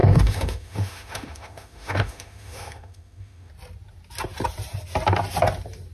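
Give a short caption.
Handling sounds of packaging: scattered taps and clicks of hands on a box and plastic.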